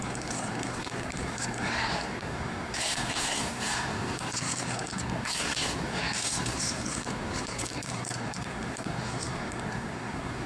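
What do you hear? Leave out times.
Small driftwood fire crackling with scattered sharp pops, broken by a few louder rustling, crunching noises.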